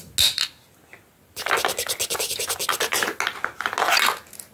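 Close handling noise of plastic toys: one sharp click about half a second in, then a dense run of small scratchy clicks and rustling from about one and a half seconds in, loudest just before the end.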